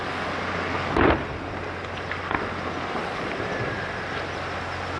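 Aerial fireworks shells going off: two loud, sharp booms about four seconds apart, one about a second in and one near the end, with a fainter crack between them.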